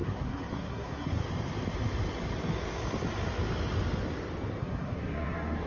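Box wagons of a long intermodal freight train rolling past, a steady low rumble of steel wheels on rail with a few faint clanks.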